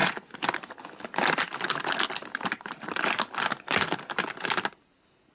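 Plastic makeup compacts, eyeshadow pots and jars clicking and clattering against each other as a hand rummages through a bin full of them. The clatter stops suddenly about five seconds in.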